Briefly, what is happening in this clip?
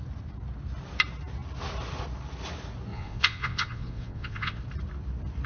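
Sharp, irregular metal clicks and taps of hand work under a truck as a screw is put back into its hole and threaded in by hand.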